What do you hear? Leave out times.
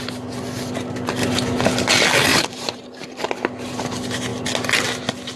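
Paper envelope being torn open and crumpled by hand, already ripped up by postal sorting machines, with paper rustling and crinkling.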